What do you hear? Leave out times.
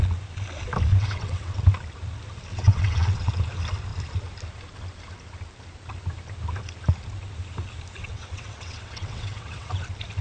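Wind buffeting the microphone in uneven gusts, over water slapping and splashing against a kayak's hull on choppy water.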